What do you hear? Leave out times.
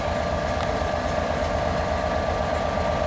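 Diesel-hauled passenger train, with a class 67 locomotive at the far end of the coaches, running steadily at the platform as the train begins to move off slowly. The sound is a steady pulsing engine rumble with a thin steady whine above it.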